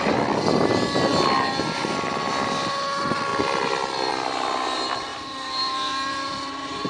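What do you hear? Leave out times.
Nitro-engined Rave 90 radio-controlled helicopter flying. Its engine and rotor sound rise and fall in pitch again and again as it manoeuvres.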